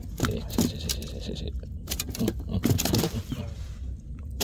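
A freshly caught mullet being handled and unhooked against the side of a wooden boat: irregular sharp knocks and clicks, several in quick succession around three seconds in, over a steady low rumble of wind on the microphone.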